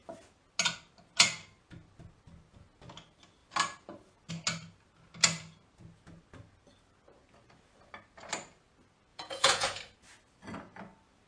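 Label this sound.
lathe chuck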